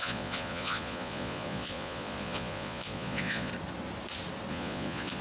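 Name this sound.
frying pan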